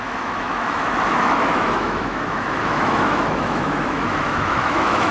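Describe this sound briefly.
Kominato Railway KiHa 200 diesel railcar running as it approaches and passes close by.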